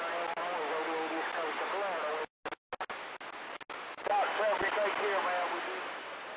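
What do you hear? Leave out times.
Voices coming over a CB radio receiver, garbled and warbling too much to make out, cutting out completely for short moments several times.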